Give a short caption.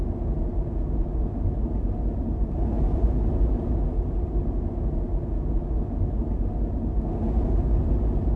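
Steady low rumble of a car on the move along a paved road: engine and tyre noise heard from inside the vehicle.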